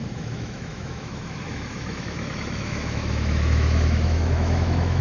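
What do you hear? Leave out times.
A motor vehicle driving past.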